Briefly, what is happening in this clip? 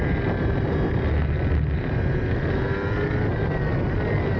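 Racing sidecar engine running hard at speed, its pitch climbing and dropping with the throttle several times, over a steady rush of wind and road noise.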